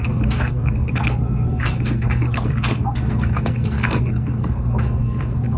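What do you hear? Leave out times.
Close-miked chewing of a mouthful of cheeseburger, with many small crunchy clicks, over a steady low hum.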